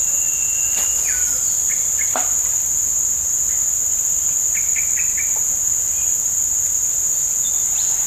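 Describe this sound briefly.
Insects droning steadily at a high, unbroken pitch, with a few short bird chirps scattered through.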